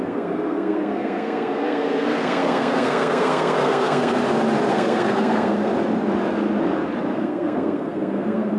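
A field of IMCA SportMod V8 dirt-track race cars running at racing speed, several engines at once. The sound swells as the pack comes past, loudest about halfway through, then eases off.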